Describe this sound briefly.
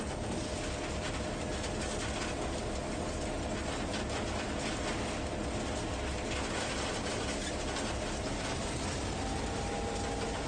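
Diesel locomotive running along the line, heard from its cab with the side window open: the engine's steady drone and the rumble of wheels on rails.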